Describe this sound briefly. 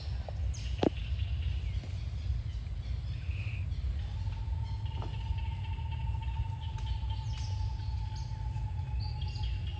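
Outdoor ambience: scattered bird chirps over a steady low rumble.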